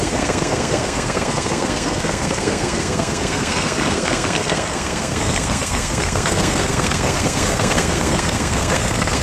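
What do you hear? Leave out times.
Rescue helicopter's rotor and engine noise heard from the open cabin door during a hoist: a loud, steady, heavy din.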